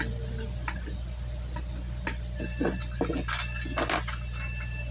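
Lego plastic bricks and pieces being handled: light clicks and taps, scattered at first, then a short cluster about halfway through, over a steady low hum.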